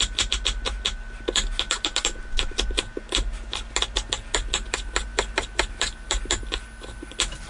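Chef's knife mincing a jalapeño pepper on a round wooden chopping board: quick, irregular taps of the blade on the wood, several a second, thinning out near the end.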